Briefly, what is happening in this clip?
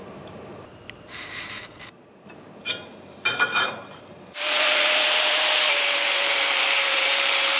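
An angle grinder with a thin abrasive cut-off disc cuts into steel square tube, a loud steady hiss over a held motor whine.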